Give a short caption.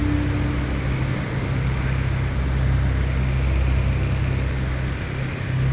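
Steady rain with strong wind, a deep low rumble under an even hiss of rain, with a few held low tones sounding faintly underneath.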